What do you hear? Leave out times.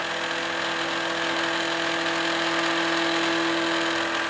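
Milling machine spindle running and an end mill cutting metal: a steady high whine over a hiss of cutting noise.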